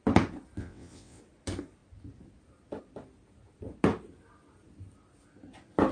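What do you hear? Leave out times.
Plastic rolling pin working sugar paste on a cutting mat: a string of irregular knocks and taps as the pin is rolled, lifted and set back down.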